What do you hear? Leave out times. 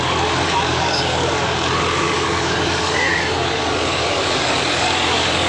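John Deere 5405 4x4 tractor's diesel engine running steadily under load, pulling a disc harrow through tilled soil.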